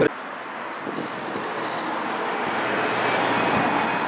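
Road traffic noise, a passing vehicle's tyre and engine noise swelling gradually louder as it approaches.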